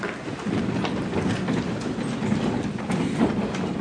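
A roomful of people getting up from their seats: chairs shifting and feet shuffling, a steady low rumble with a few light knocks.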